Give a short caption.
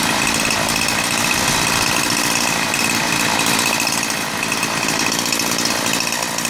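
Chainsaw running while limbing a felled pine.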